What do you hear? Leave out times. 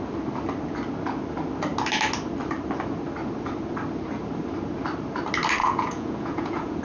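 Ping-pong ball clicking and tapping on a tatami floor as a Shetland sheepdog noses and mouths it.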